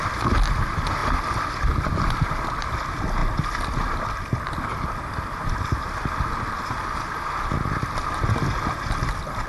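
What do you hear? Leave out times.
Kayak running river rapids: water rushing and splashing around the hull, with paddle strokes and a few sharp knocks picked up by a camera mounted on the kayak's deck.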